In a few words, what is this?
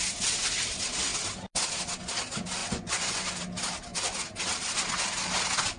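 aluminium foil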